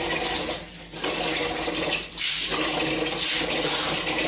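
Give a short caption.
Water running and splashing, broken by several brief pauses.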